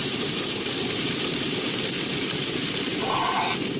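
Steady frying sizzle in a frying pan, easing slightly near the end.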